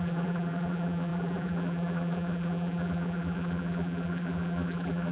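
2011 Jeep Patriot's four-cylinder engine idling with a steady, even hum, cold-started with the CVT fluid still cold.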